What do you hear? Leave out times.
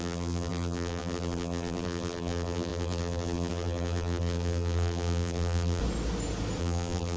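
Cabin noise of a 2008 Orion VII NG CNG bus under way, heard from inside at the rear.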